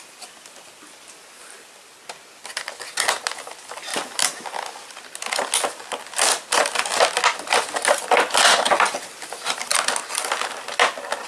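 Clear plastic packaging insert crinkling and crackling as it is worked out of a cardboard collectible-figure box. The crackles are irregular and start about two and a half seconds in.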